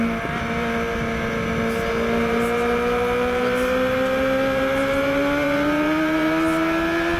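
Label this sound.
motorcycle engine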